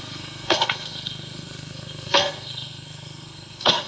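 Blows struck at the felling cut of a partly sawn tree trunk: three sharp knocks about a second and a half apart, the first followed at once by a second, lighter knock.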